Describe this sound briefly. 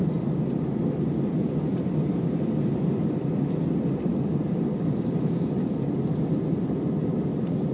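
Airbus A318 passenger cabin in flight: the jet engines and the air rushing past make a steady low drone that holds unchanged throughout.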